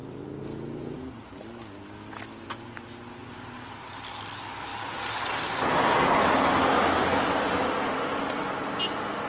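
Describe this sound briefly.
Race traffic on a country road.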